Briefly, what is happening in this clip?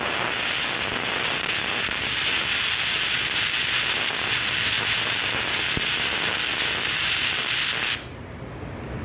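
Flux-core wire welding arc from a Harbor Freight Titanium Easy Flux 125, laying a forward-and-back weave bead on cleaned steel.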